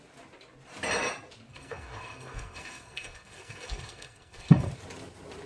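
Pie pan being handled and turned on a cloth-covered table as a crust edge is crimped by hand: a brief clatter about a second in, then one sharp knock of the pan against the table about five seconds in.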